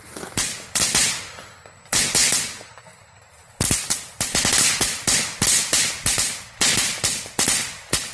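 Dominator Fireworks Crazy Crackler, a small crackling firework, going off with loud sharp cracks and bangs. A few scattered cracks at first, then from about four seconds in a fast, steady run of cracks, several a second.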